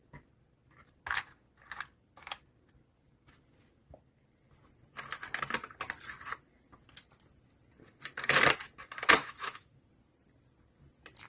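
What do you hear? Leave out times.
A slotted spatula scraping under brownies in a parchment-lined metal baking pan, with parchment paper rustling and crinkling. It comes in short irregular bursts with quiet gaps.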